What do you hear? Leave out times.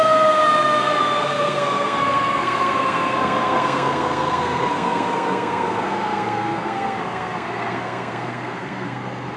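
Pierce Quantum fire engine's siren wailing on an emergency run.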